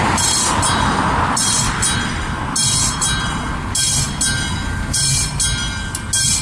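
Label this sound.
crossing bell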